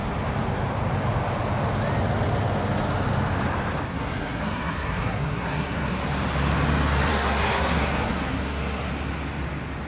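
Rolls-Royce Trent 700 turbofan engines of an Airbus A330-300 at takeoff power during the takeoff roll, heard from a distance as a steady rushing noise with a low rumble. It swells about seven seconds in, then eases a little.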